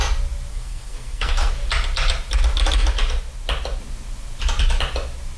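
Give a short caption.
Typing on a computer keyboard: faint runs of keystrokes broken by short pauses, over a low steady hum.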